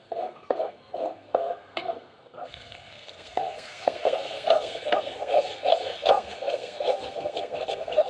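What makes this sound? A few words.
stirring pot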